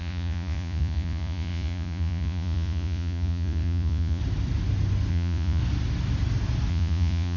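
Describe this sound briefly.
Diesel-hauled train approaching and passing close by. A low engine rumble builds steadily.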